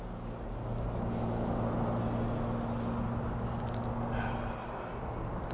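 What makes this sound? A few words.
car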